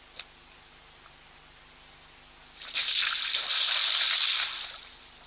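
An African elephant blowing water from its trunk: a loud spray and splash lasting about two seconds, starting about halfway through.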